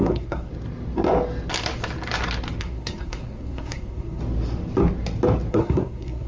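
Spatula scraping and knocking against a mixing bowl and a plastic zip-top bag crinkling as a thick banana and yogurt mixture is scooped into the bag. The knocks come irregularly, the loudest about a second in and a cluster of them around five to six seconds.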